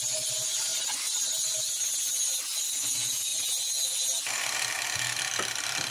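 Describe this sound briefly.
Angle grinder grinding a steel knife blank held in a vise.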